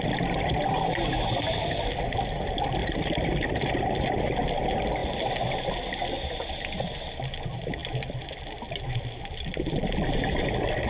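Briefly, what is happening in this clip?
Muffled rush and bubbling of water heard from an underwater camera, with scuba divers' exhaled regulator bubbles.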